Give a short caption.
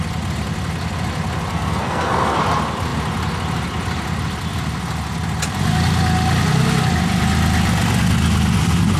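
TVR Tuscan S's 4.0-litre straight-six engine.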